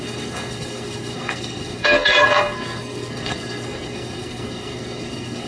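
A few quick metallic clanks with a short ring about one and a half seconds in, as a nonstick frying pan is set down on the stove. A steady low hum continues underneath.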